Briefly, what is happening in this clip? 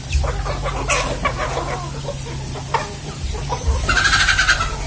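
Flock of free-range village chickens (ayam kampung) clucking.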